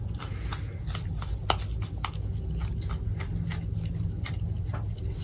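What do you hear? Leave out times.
Parma wallaby chewing pea shoots, with many small crunches and snips as it bites and tears off the stems. It is faint, over a steady low hum.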